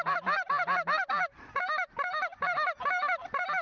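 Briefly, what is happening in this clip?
A large flock of lesser Canada geese honking and clucking overhead, a dense, continuous racket of overlapping calls without a break.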